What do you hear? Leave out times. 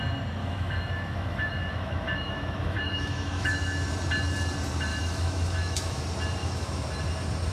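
Diesel freight locomotives of a Canadian National train approaching, their low engine rumble growing steadily louder, with a grade-crossing bell ringing steadily.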